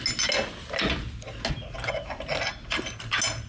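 Steel bolts and brackets of a BowStep boat-trailer step clinking and clicking as the bolts are fitted through the mounting holes: irregular sharp metal clicks and taps.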